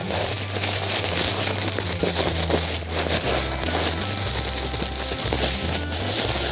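Plastic bag crinkling and rustling as it is shaken and squeezed with kofta meatballs and flour inside, dusting the meatballs in flour.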